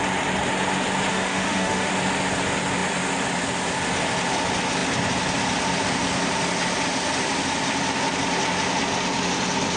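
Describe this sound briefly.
Tractor-driven wheat thresher running steadily while wheat sheaves are fed in. It gives a constant machine drone with a steady hum from the tractor engine and the spinning threshing drum.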